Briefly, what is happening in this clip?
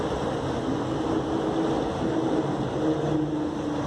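DFW Skylink people mover running along its elevated guideway, heard from inside the car.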